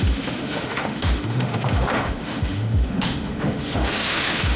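Tissue paper rustling and crinkling in several short bursts as sheets are handled and pulled out of a gift bag, with faint low thumps at a fairly even pace underneath.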